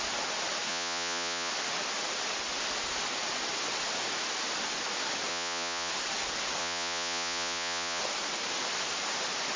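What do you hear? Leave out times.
Waterfall spilling onto rock ledges: a steady, even rush of falling water.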